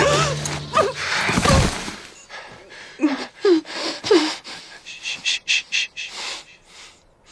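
A woman's sharp gasps and cries, then three short whimpers muffled by a hand clamped over her mouth, then quick heavy breathing.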